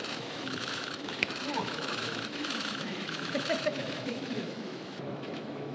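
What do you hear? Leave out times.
Indistinct chatter of people in a hall, with scattered sharp clicks of camera shutters as photographers shoot.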